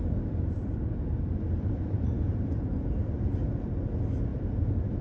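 Steady low rumble of a car driving on the highway, heard from inside the cabin: road and engine noise.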